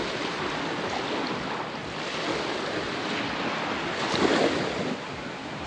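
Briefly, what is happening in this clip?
Baltic Sea surf breaking on a sandy beach: a continuous wash of waves that surges louder several times as breakers come in.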